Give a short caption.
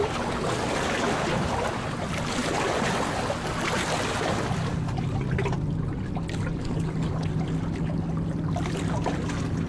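Harbour tour boat under way.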